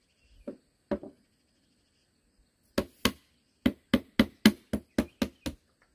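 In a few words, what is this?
bamboo chopping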